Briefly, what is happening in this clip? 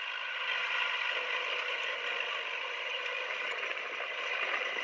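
Crawler bulldozer working: a steady engine note with scattered clicks and clanks from its steel tracks and running gear.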